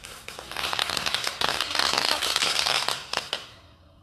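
Firecrackers going off in the street as a rapid, loud crackling string of bangs that thickens about a second in and stops after about three and a half seconds.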